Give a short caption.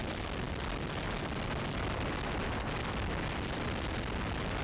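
Car engine and wind noise heard from inside the cabin as the car is driven at speed on a racetrack, loud and steady throughout and overloading the recording.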